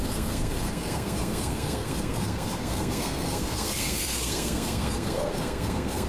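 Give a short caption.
Scratchy rubbing of colour being shaded onto paper with quick back-and-forth strokes.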